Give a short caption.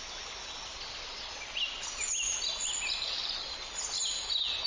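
Small birds chirping and calling in scattered clusters over a steady background hiss.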